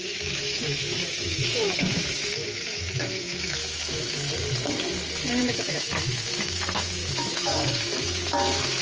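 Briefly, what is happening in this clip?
Sea snail and crab pieces sizzling in a little oil in a metal wok. A spatula stirs them, with frequent small scrapes and clicks against the pan.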